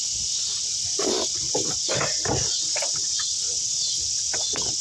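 Crickets chirring steadily and high-pitched, with a few faint knocks and rubbing sounds as a rubber radiator hose is worked onto its outlet.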